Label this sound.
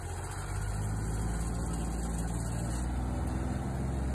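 vehicle engine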